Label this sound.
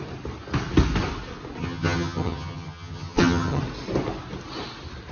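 boxing gloves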